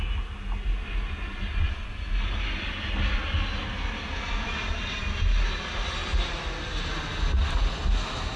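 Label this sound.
airplane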